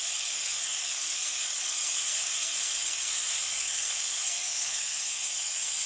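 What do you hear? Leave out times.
Power sanding tool running steadily as it abrades the steel blade of Heinisch No. 12 tailor's shears, a continuous high hiss, resurfacing the blade to take out pitting and discolouration.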